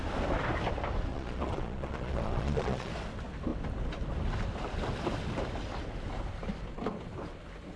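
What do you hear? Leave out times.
Wind buffeting the microphone over splashing seawater around a boat's stern as divers go into the water, with many short splashes in the first part.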